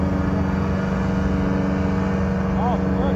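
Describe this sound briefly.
Fresh Breeze Monster 122 paramotor engine and propeller running steadily in flight overhead: an even drone with several held tones.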